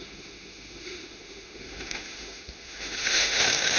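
Sheets of paper rustling as they are handled, close by, starting about three seconds in after a quiet stretch.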